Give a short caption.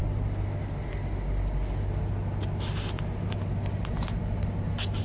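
Mercedes-AMG E63's twin-turbo V8, tuned with an aftermarket downpipe and no catalytic converter, idling steadily as a low hum heard inside the cabin.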